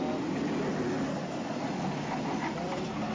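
Remote-control toy train running along its plastic track pulling a long string of wagons: a steady whir from its small motor and wheels.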